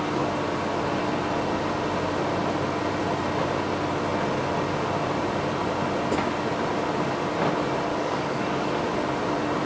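Clausing Colchester 15 x 30 engine lathe running under power at a higher spindle speed, a steady mechanical hum from the headstock gearing with one steady tone through it.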